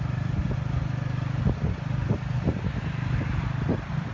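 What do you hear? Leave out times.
Motorcycle engine running steadily while towing a tuk-tuk passenger carriage, heard from the carriage, with the carriage rattling and clattering over the road throughout.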